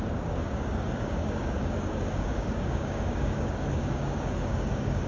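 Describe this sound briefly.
Steady rushing noise of floodwater flowing through a street, with vehicles running in the water.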